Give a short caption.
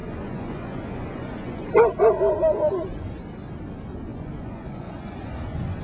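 Golden retriever alarm-barking at a rock on the beach.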